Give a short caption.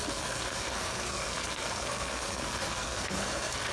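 Pot of braised beef tendon, shank and white radish simmering with a steady hiss, while a wooden spatula stirs it, making a few light knocks against the pot.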